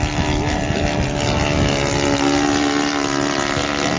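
Radio-controlled model biplane's engine droning steadily as it makes a low pass, a little louder as it goes by, with wind rumbling on the microphone.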